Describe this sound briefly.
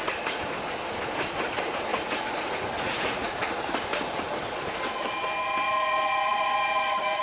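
A steam-hauled train running, heard from a carriage window: a steady rush of wheels on the track, steam and wind.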